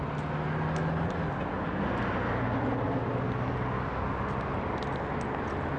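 Road traffic: a motor vehicle passing, a steady rush of engine and tyre noise with a low engine hum that swells gently and then eases off.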